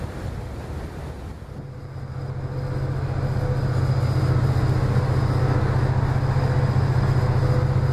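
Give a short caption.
Wind buffeting the microphone over the rush of water from a boat's wake, with a low rumble underneath.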